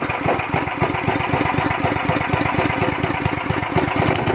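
Fuji Star FJ-200 6.5 hp, 196 cc single-cylinder four-stroke gasoline engine running steadily at low speed, with an even, rapid beat of firing strokes.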